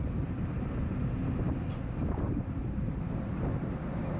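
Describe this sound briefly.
Road noise from a Hino truck and its drawbar trailer rolling at highway speed close by: a steady, loud rumble of heavy tyres and diesel running, mixed with wind on the microphone, with two short high hisses.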